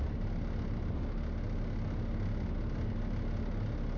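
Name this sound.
diesel locomotive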